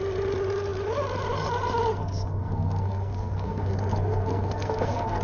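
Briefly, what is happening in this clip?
Fusion SE 1800KV brushless motor and geared drivetrain of a Traxxas TRX4-based RC rock crawler whining as it crawls over rock.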